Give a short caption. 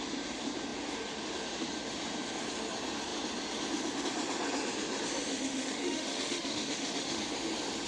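Freight train of autorack cars rolling past, a continuous rumble of steel wheels on rail.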